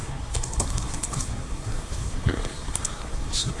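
Typing on a computer keyboard: a quick run of keystrokes in the first second and a half, then a few scattered clicks later on.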